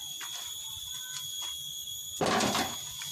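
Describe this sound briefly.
A heavy stone set down into a metal wheelbarrow.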